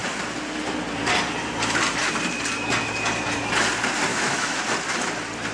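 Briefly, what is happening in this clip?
JCB backhoe loader's diesel engine running under load while its bucket breaks up shop frontage. Repeated crashing and cracking of masonry and debris comes through over the steady engine.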